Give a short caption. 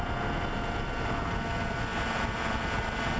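Motor and propeller of a small RQ-11 Raven-type unmanned aircraft, heard from a camera on board in flight: a steady whine over a rush of air.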